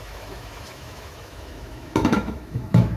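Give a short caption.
Masala frying and bubbling faintly in a pot.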